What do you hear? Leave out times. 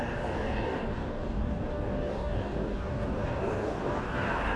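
Wind buffeting the microphone with a steady low rumble.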